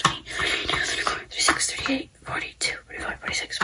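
A woman counting containers under her breath in a whisper, with light taps of her fingertips on small square flip-top plastic containers.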